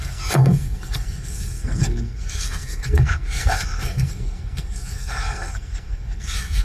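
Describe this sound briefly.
Paper pages of a photo book being turned and smoothed by hand: soft rustling and rubbing of paper.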